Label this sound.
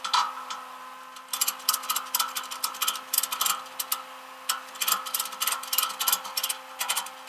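rattle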